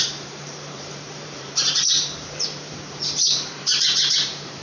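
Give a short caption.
House sparrow chirping over and over.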